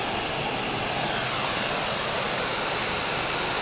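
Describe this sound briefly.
Small waterfall on a spring-fed creek pouring into a pool: a steady rush of falling water.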